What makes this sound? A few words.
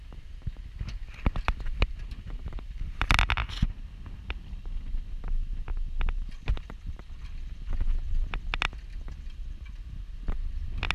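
pickup truck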